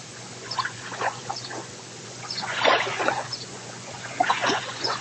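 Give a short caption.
Small waves lapping at a sandy, shell-strewn shore: soft, irregular splashes and trickles, a few of them louder, over a steady low hum.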